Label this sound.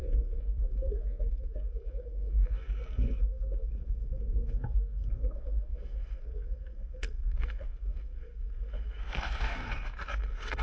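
water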